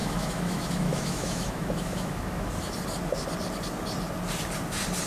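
Marker pen writing on a whiteboard: faint scratching strokes with small ticks as letters are formed, over a steady low room hum.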